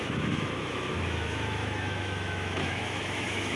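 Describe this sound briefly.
A small motorbike engine running steadily as it rides along, with road and wind noise.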